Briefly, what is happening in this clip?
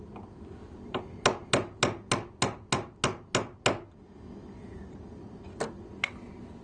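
Small hammer tapping a brad down into cork roadbed through a countersink.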